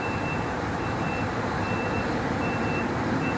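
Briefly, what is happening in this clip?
A truck's reversing alarm beeping at an even pace all through, with short evenly spaced beeps, over the steady running of a Scania 164L 580's V8 diesel engine as the truck backs up slowly, heard from inside the cab.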